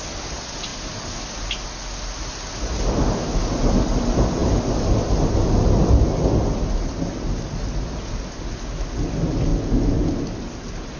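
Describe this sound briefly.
Heavy rain falling steadily, with thunder rolling in long waves of rumble.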